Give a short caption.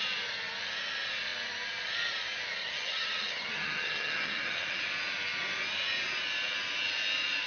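Electric rotary car polisher running against the paint with a loud motor whine whose pitch wavers up and down.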